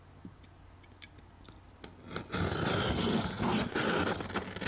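Box cutter blade slicing down the sealed seam of a cardboard box. A few faint ticks at first, then from about two seconds in a scratchy, uneven cutting and scraping sound with small clicks.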